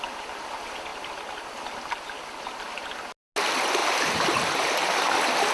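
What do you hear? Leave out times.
Shallow river water running over stones: a steady flowing noise that jumps louder and softer a few times.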